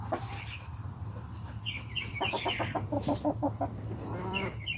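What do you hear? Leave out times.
Chickens clucking and calling in scattered short runs of quick notes.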